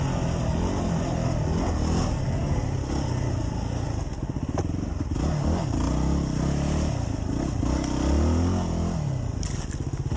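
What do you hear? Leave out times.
Dirt bike engine revving up and falling back again and again as the rider accelerates and eases off along a tight trail.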